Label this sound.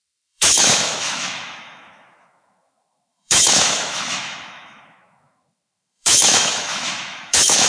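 rifle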